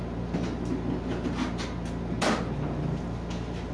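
Small clicks and knocks of things being handled, with one sharp knock about two and a half seconds in, over a steady low hum.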